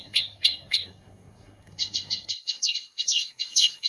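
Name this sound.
tailorbird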